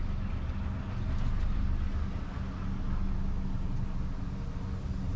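Outboard motor of a Robalo R272 center console boat running steadily at slow cruising speed: a low, even hum with one held tone.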